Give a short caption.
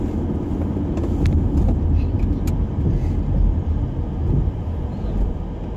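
Road noise inside a moving car: a steady low rumble of tyres and engine.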